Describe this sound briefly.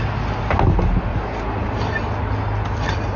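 Four-way cross lug wrench on wheel lug nuts as they are spun on and lightly snugged.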